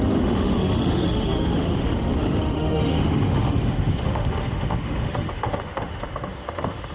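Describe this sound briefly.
An engine runs loudly with a high whine that wavers in pitch.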